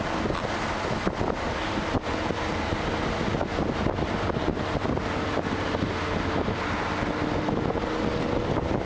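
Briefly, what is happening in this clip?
Nissan Altima SE-R's 3.5-litre V6 engine heard from inside the cabin while driving, with road and wind noise.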